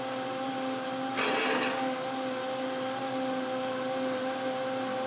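Vitamix blender motor running steadily with a whine, blending a fruit and soy-milk smoothie, with a brief louder surge about one and a half seconds in; it shuts off just before the end.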